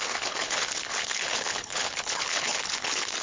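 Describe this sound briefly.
Small plastic parts bag of building bricks crinkling and rustling continuously as it is pulled and twisted in an attempt to tear it open; the film is tough and does not give.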